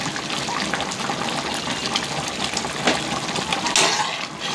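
Thickened minced-pork sauce simmering in a pan over a gas flame while a metal ladle spoons it onto eggplant in a ceramic bowl, with a steady low sizzle and pour. A few light clinks, and one sharp clink of the ladle about three and a half seconds in.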